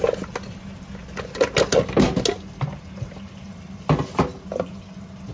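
Boiled mud clam shells clattering against a pot and each other, with some water sloshing, in three short bursts of clinks and knocks.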